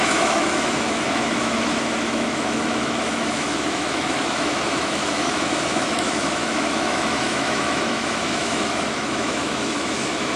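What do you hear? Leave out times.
Tracked excavator's diesel engine running with a steady drone.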